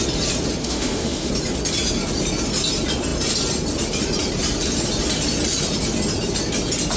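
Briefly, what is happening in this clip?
52-inch Hunter Westminster ceiling fan running at speed: a steady rush of air from the blades.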